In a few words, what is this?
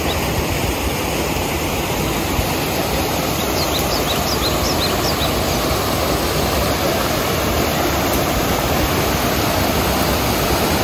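waterfall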